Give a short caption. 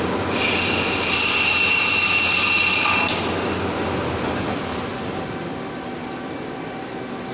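CNC lathe turning a large disc-shaped workpiece: steady machine running and cutting noise.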